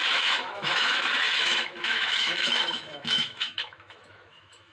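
Dry penne pasta rattling and sliding off a steel plate into a steel pot of boiling water, in three clattering pushes. It thins to a few light ticks by about four seconds in.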